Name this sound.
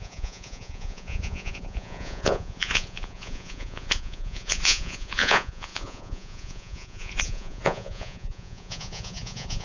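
marker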